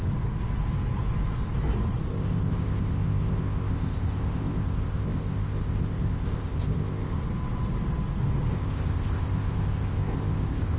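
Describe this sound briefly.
In-cabin running noise of a Bangkok MRT Yellow Line monorail train (Innovia Monorail 300, rubber tyres on a concrete guideway) under way.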